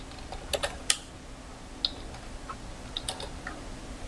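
Computer keyboard typing: scattered, irregularly spaced key clicks as short commands are typed.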